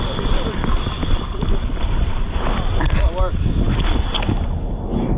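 Wind buffeting a body-worn camera's microphone, with irregular knocks and scuffs of footsteps and handling of firefighting gear, and a faint steady high tone through most of it.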